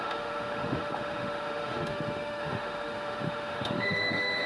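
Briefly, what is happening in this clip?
Mercury UPS running on mains, with a steady electrical hum and whine.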